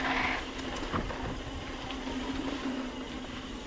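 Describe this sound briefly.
A mountain bike riding fast over a rough trail: steady rumbling tyre and trail noise with rattling and a steady hum.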